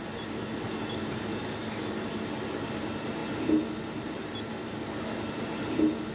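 Steady fan-like mechanical hum of a machine shop, with a low steady tone under it. Two short low blips come about three and a half and five and a half seconds in.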